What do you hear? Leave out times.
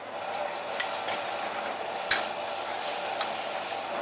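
Stir-frying kuey teow noodles and bean sprouts in a wok over a high gas flame: a steady sizzle under a metal wok spatula scraping and knocking against the wok.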